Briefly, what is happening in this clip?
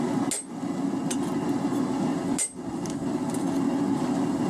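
Fast, continuous hammer blows on a chisel held upright on a steel feather blank on the anvil, cutting the feather's barbs.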